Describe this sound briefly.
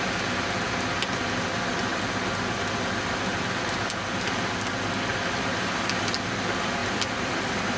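Burning car, the fire making a steady rushing noise with a few sharp pops.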